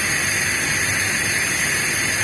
Sound effects > Objects / House appliances
Turning on a gas stove, leaving the flame for a bit and then turning it off
turn-on, cooker, stove, cook, cooking, gas-stove, kitchen, flame, burner, gas